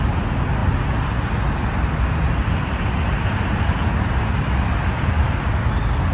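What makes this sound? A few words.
insects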